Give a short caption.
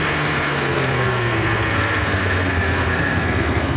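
Snowmobile engine running steadily while riding over groomed snow.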